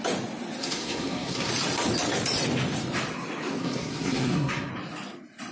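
Metro car sliding doors closing with a thud, amid the car's and platform's noise, with a few more knocks; the sound dies away near the end.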